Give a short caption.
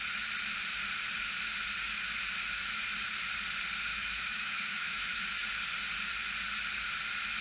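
Engine and propeller noise of a Diamond DA-40 NG (Austro AE300 turbo-diesel) heard inside the cabin in steady flight: a loud, unchanging drone with several steady tones.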